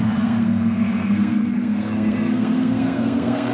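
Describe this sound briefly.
A pack of mini-truck race trucks racing on an oval, their engines revving and falling in pitch through the turns and down the straights.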